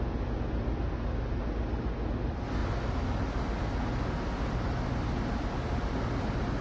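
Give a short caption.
Steady rushing noise on a ferry's open deck under way: wind on the microphone and churning water over a low ship's rumble, with no single event standing out. The mix shifts abruptly a few times.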